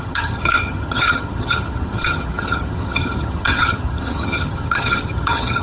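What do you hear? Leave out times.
A spoon clinking repeatedly against a bowl as cut lemons are stirred and coated with salt, sugar and turmeric for pickle. About a dozen irregular clinks, each with a short ring.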